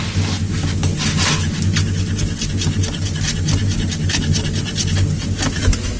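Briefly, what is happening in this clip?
Scattered sharp knocks and scrapes as a tool digs rotten wood out of the top of a hollow log stump.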